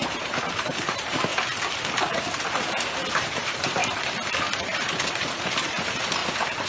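Hail pelting a swimming pool and the paving around it: a dense, steady hiss of splashes and rattling, with many sharp individual hailstone impacts standing out at irregular moments.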